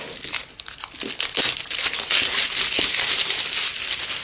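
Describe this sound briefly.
Cardboard keyboard box being opened by hand: scattered knocks and scrapes, crinkling and tearing as the seal is cut.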